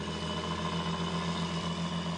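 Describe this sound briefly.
A John Deere 8430 tractor's six-cylinder diesel working under load, pulling a silage transport trailer through deep mud.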